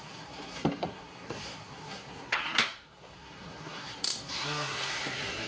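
Hand tools and metal hardware clinking and knocking as a vehicle door's hinge bolts are worked, with a sharp knock about half a second in and a few shorter scrapes and clatters after.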